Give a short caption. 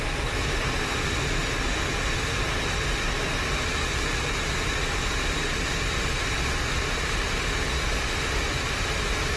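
Steady wind rush on a helmet-mounted action camera during skydiving freefall.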